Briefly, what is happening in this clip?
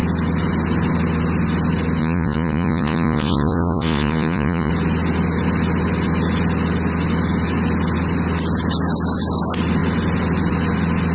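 Light aircraft's piston engine droning steadily in flight, heard in the cockpit, with a hiss above it.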